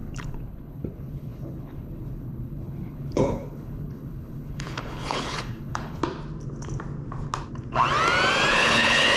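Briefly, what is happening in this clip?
Electric hand mixer beating cream cheese in a glass bowl.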